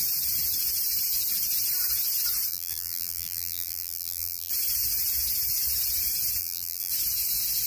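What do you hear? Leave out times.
Steady, high-pitched cicada chorus that holds unchanged throughout.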